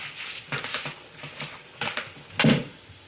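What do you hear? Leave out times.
Light clicks and scrapes of cutlery on a plate.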